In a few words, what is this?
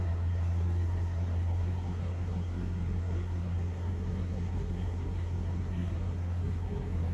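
road roller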